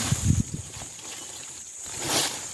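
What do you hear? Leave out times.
A Komodo dragon swallowing a whole wild hog: irregular rustling, scraping and wet gulping noises as it shifts its body and the carcass in dry leaf litter, with a few louder bursts. A steady high-pitched drone runs underneath.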